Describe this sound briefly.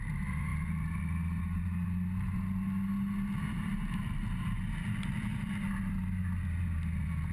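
Yamaha FZ1's inline-four engine running on the move, its pitch slowly rising and falling with the throttle and shifting with gear changes, under steady wind noise on the microphone.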